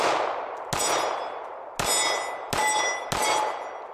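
Six shots from a Taurus G3C 9mm pistol at an uneven pace, roughly one a second, each followed at once by the ringing clang of a steel plate target being hit.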